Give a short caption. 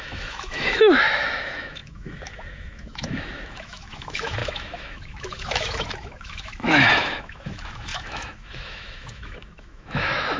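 Water lapping and sloshing against a small boat's hull, with irregular short splashes and a man's grunts and gasps of effort.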